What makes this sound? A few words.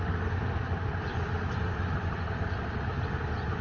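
diesel locomotive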